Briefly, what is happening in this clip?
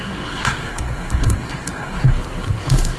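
Computer keyboard being typed on: a string of separate key clicks as a short command is entered, over a faint steady low hum.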